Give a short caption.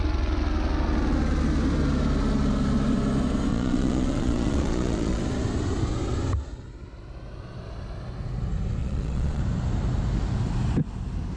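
Helicopter flying low overhead.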